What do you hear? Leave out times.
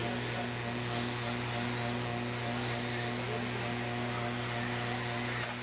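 Electric 1/10-scale buggies with 17.5-turn brushless motors racing on a dirt track. Their motors whine, rising and falling as they accelerate and brake, with tyre and chassis noise, over a steady low hum.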